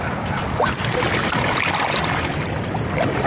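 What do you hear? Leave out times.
Dogs wading and swimming through shallow river water, splashing and sloshing.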